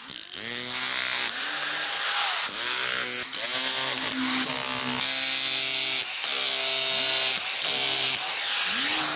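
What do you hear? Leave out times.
Homemade tool made from an electric jackhammer fitted with a shovel blade, its motor run in repeated short bursts, pitch rising and falling as it speeds up and slows.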